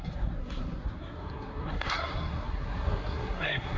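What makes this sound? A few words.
wind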